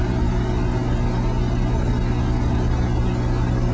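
Automatic dual-torch pipeline welding rig running during a cap pass: a loud, steady machine drone, with a constant low hum and steady overtones under a hiss.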